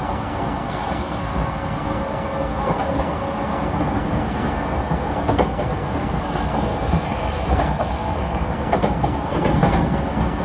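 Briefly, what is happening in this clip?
Electric train running on rails: a loud, steady rumble with wheel and rail noise.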